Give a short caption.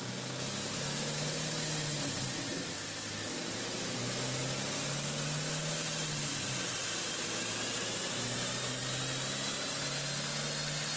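2010 Chevrolet Camaro engine running on a chassis dyno.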